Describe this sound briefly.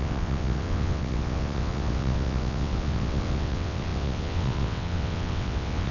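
Steady, unbroken rushing of a waterfall pouring into a rock pool.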